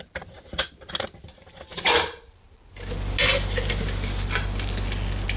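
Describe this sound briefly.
Scattered clicks, scrapes and light metallic clinks from a screwdriver and hands working on the rusty sheet-metal body of a toy cement-mixer truck.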